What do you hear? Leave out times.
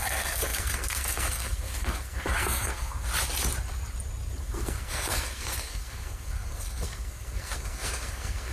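Footsteps and rustling in dry leaf litter and brush as someone climbs down a slippery bank.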